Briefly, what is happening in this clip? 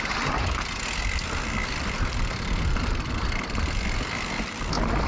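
Mountain bike ridden down a rough trail, heard from a point-of-view camera: a steady rumble of wind and tyres on dirt, with irregular knocks and rattles from the bike.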